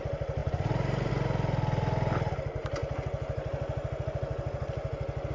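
Suzuki Gixxer 150's single-cylinder four-stroke engine running at low speed with an even pulse. It swells louder for a second or so about a second in, then cuts off abruptly near the end.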